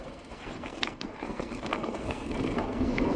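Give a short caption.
Mountain bike descending a downhill trail, heard from the rider's camera.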